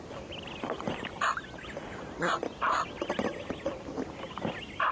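Egyptian geese giving several short calls about a second apart, with goslings' thin, high, wavering peeping in between.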